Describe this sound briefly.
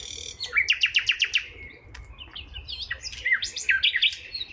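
Several songbirds singing.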